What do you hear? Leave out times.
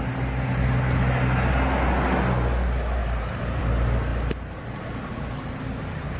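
Road traffic close by.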